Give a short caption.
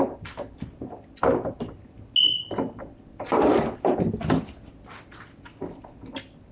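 Irregular knocks, clatter and rustling of plastic containers and vegetables being handled and set onto fridge shelves.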